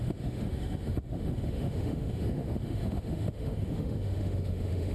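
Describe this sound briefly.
Motorcycle engine running while riding.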